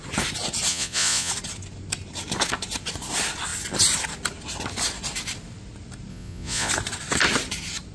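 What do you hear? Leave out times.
Paper pages of a stapled user manual being handled and turned, rustling and crackling in uneven bursts.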